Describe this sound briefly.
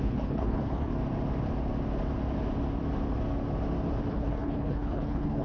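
Race car engine heard from inside the car under racing load.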